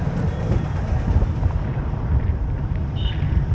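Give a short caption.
Wind buffeting the microphone of a camera held out from a moving scooter, a dense low rumble mixed with the scooter's running and passing road traffic.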